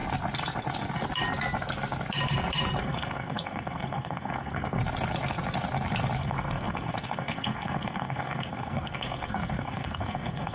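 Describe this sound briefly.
Beer-battered cod frying in hot oil: a continuous crackling sizzle.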